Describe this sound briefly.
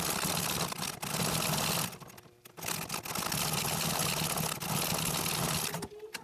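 Antique treadle sewing machine stitching embroidery, a faint rapid run of even needle clicks.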